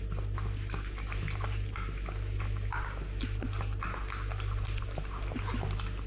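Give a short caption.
Cat eating from a bowl: faint, irregular crunching and chewing as it takes food, with a few sharper crunches, over a steady low hum.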